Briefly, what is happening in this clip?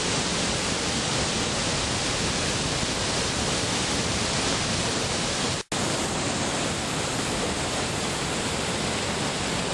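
Muddy flash-flood water rushing steadily down a rocky desert wadi and pouring over a rock-ledge waterfall.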